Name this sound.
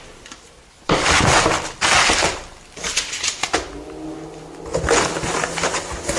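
bubble wrap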